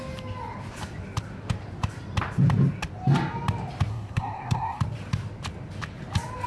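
Stone pestle pounding in a stone mortar, crushing garlic, shallot and lemongrass into a spice paste: irregular knocks starting about half a second in, with a couple of heavier thuds near the middle.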